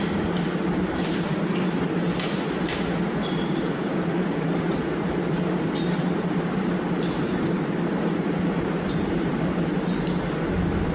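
Scattered light glass clicks and taps as a glass pipette is handled with a rubber pipette bulb among glass test tubes in a wire rack, over a steady low room hum.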